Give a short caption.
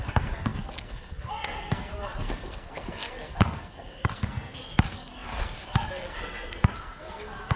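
Basketball being dribbled on a hard outdoor court, single bounces at irregular intervals, with people talking at times.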